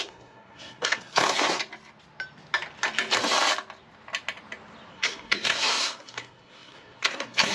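Cordless impact driver with a socket hammering out valve cover bolts in about five short rattling bursts, with pauses between them as it moves from bolt to bolt.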